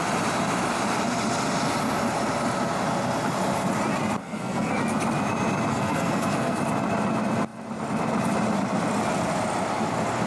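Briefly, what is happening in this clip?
Liebherr R 926 crawler excavator working: its diesel engine running steadily under load with the hydraulics whining as the boom and bucket move, digging and slewing.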